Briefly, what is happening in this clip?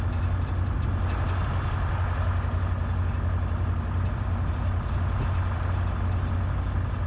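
Diesel engines of two Oliver tractors, a Caterpillar 3150 V8 and a Detroit Diesel 4-53, running.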